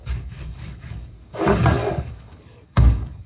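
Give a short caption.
Soft yeasted bun dough being slapped down onto the worktop during slap-and-fold kneading: a few dull thumps.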